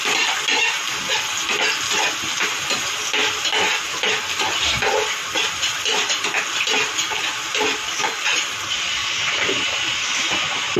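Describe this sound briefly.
Wheat-flour pua fritters deep-frying in hot oil in an iron kadhai: a steady sizzle, with frequent sharp clicks and scrapes of a perforated steel skimmer against the pan.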